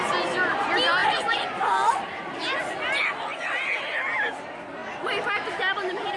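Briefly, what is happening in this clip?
Close, overlapping young voices talking and chattering, unclear in words, with more voices from a large room behind.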